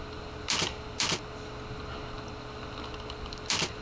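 Computer keyboard keystrokes as values are typed: two sharp key clicks about half a second apart near the start, fainter taps, then one more sharp click near the end.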